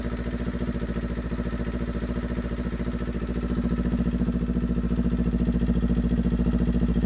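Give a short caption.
Kawasaki Z400's parallel-twin engine idling steadily through a Hotbodies MGP slip-on exhaust, heard close to the outlet.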